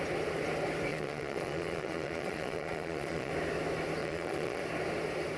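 Freight train's covered wagons rolling past at a distance, wheels on the track making a steady, even rumble, with a faint low hum that stops about four and a half seconds in.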